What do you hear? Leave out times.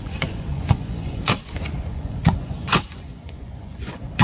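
Bostitch 2-in-1 electric staple gun firing staples through carpet into wooden stair treads: a series of sharp snaps, about seven loud shots at irregular intervals with a few fainter clicks between.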